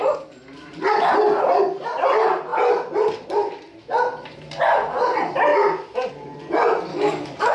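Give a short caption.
Dog barking over and over, in runs of quick barks with short pauses between.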